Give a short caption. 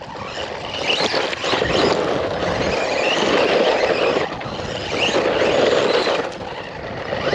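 HBX Destroyer RC truck spinning its wheels on gravel in repeated bursts of throttle, its electric motor giving a short rising whine with each burst over the crunch and spray of gravel.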